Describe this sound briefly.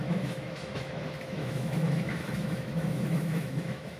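Running noise of a moving train heard from inside the carriage: a steady low rumble of wheels on the rails that swells and eases.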